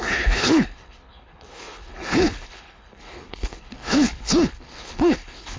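A man's short, forceful voiced exhalations, sharp "hah" shouts, about six in a row and closer together toward the end, each one sent out with a strike of a Bagua Phoenix boxing form.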